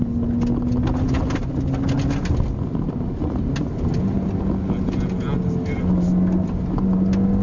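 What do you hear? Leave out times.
Ford Fiesta ST's turbocharged 1.6-litre four-cylinder engine pulling along a gravel road, heard from inside the cabin. The engine note climbs and drops back at each gear change over a steady rumble of tyres on gravel. A few short rising whines come through now and then.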